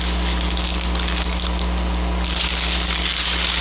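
Strip of small plastic bags of diamond-painting drills crinkling and rustling as they are handled, louder from about two and a half seconds in, over a steady low electrical hum.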